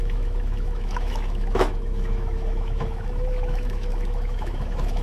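Lake water swishing and splashing against a hand and a trout held beside a moving boat, over the steady hum and rumble of the boat's motor. A single sharp knock about one and a half seconds in.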